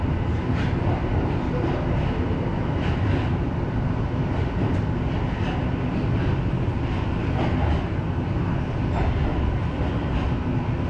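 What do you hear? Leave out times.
Tokyo Metro Marunouchi Line train running, heard from on board: a steady rumble of wheels and running gear with a faint steady whine.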